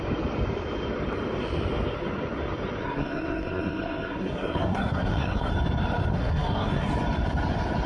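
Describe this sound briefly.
Pacific National 82 class diesel-electric locomotive (EMD 710 two-stroke diesel) hauling a freight train, its engine running with a steady whine above the rumble.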